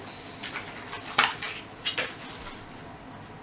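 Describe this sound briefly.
A few light clicks and knocks of things being handled and set down on a tabletop.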